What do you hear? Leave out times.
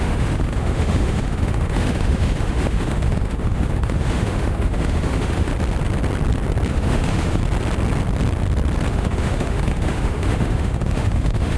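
Steady, loud rush of a moving car: road and engine noise mixed with wind buffeting the microphone.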